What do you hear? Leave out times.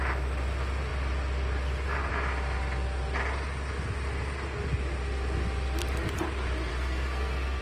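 Caterpillar 320CL excavator's diesel engine running with a steady low hum.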